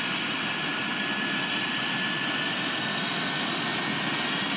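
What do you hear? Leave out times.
Medical helicopter running on the helipad.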